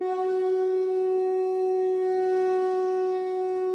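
A conch shell (shankh) blown in one long, loud, steady note, beginning just after the start.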